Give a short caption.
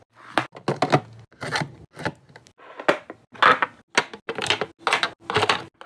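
Busy handling clatter of food being put away: a string of short clicks and knocks from plastic containers and bins being set down and handled, with plastic packaging crinkling and tearing between them.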